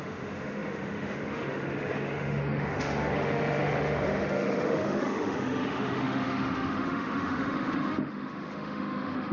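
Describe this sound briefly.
Peterbilt diesel semi-truck pulling a loaded trailer.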